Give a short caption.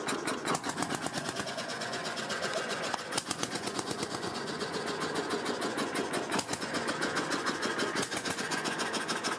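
Blackstone two-stroke stationary compressor engine running steadily, with a fast, even beat of firing strokes and mechanical clatter.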